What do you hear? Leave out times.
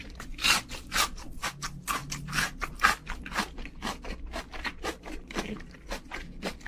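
Close-up eating sounds of crispy fried chicken and pickled radish being chewed.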